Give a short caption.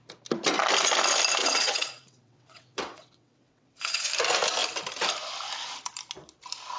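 Ice cubes from a refrigerator's door ice dispenser clattering into a glass.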